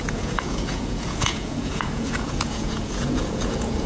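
A few faint, irregular metal clicks and ticks as fingers handle and turn the roller-bearing valve rocker arms of a Bajaj Pulsar 150 head.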